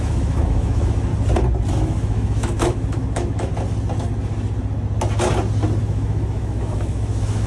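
Lobster boat's diesel engine running steadily under way, a constant low drone with wind and sea noise over it. Several short, sharp knocks break through about one and a half to three seconds in and again about five seconds in.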